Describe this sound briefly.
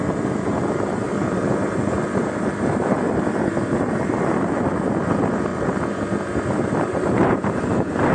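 Motor scooter being ridden at moderate road speed: a steady rush of wind over the microphone mixed with the engine running.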